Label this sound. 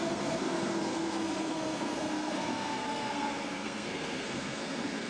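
electric train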